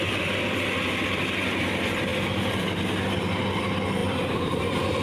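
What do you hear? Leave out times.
Rice combine harvester running steadily, a loud, even engine drone.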